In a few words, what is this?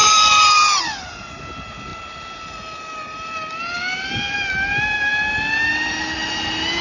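RC airboat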